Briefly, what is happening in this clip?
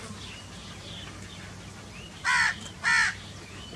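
House crow cawing: five short, harsh caws, spaced out.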